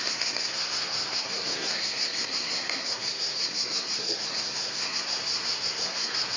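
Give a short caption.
Cicadas singing.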